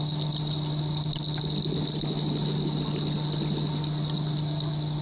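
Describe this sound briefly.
Scuba diver's regulator exhaling underwater.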